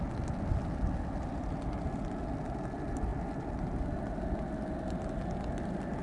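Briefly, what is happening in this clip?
Steady low rumble of jet aircraft engines.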